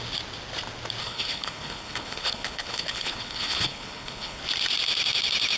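Airsoft rifle firing a rapid full-auto burst of about ten shots a second, lasting about a second and a half, near the end. Scattered single clicks come before it.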